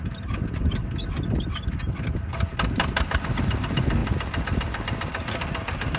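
Single-cylinder diesel engine of a two-wheel walking tractor running with a steady knocking beat. About two and a half seconds in, its beat quickens and grows brighter as it picks up speed.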